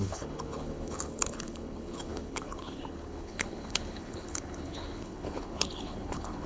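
A person biting and chewing crispy salt-fried chicken wings, giving scattered short crunches and clicks over a steady low hum.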